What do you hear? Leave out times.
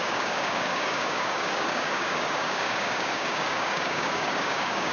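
Strings of firecrackers going off.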